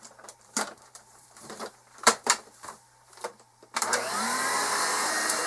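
A few light clicks and knocks. About three and a half seconds in, an Electrolux Epic Series 6500 SR vacuum switches on with a rising whine as its motor spins up, then settles into a steady run. The owner puts the high-pitched whine at start-up down to the motor bearings starting to go.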